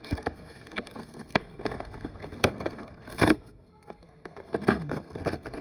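Fingers pressing and tearing at a cardboard advent calendar's perforated door: a run of sharp clicks, taps and cardboard crackles, the loudest a little before three and a half seconds in.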